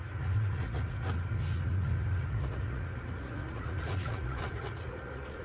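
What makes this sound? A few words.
paintbrush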